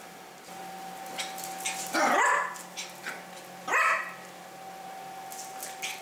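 Miniature pinscher puppy barking twice, a longer bark about two seconds in and a short one about three and a half seconds in, each dropping in pitch.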